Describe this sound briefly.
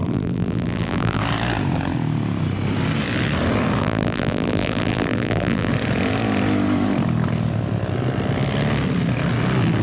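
Several ATV engines racing, revving up and down over and over as the quads accelerate and back off.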